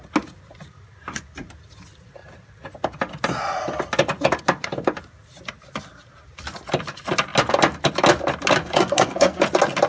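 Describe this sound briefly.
Scattered clicks, knocks and rattles of hand-tool and part handling in a cramped engine bay, as the clutch master cylinder is worked loose from behind the brake master cylinder.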